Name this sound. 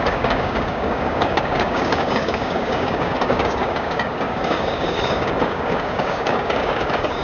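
diesel train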